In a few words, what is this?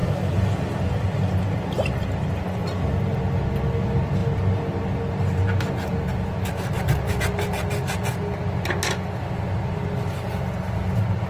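pouring liquid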